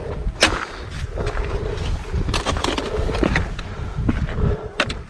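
Footsteps crunching on rocky scree and a trekking pole's tip striking stone in sharp clicks, the loudest about half a second in and two more near the end, over wind rumbling on the microphone.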